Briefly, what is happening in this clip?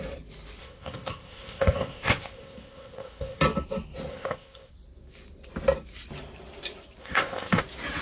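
Irregular metallic clinks and knocks, some ringing briefly, from an adjustable wrench and the loosened parts of a rusty hand-cranked grinder being taken apart and set down on a workbench.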